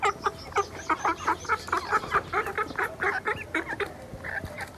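Young Aseel chickens clucking as they feed: a steady run of short calls, about four a second.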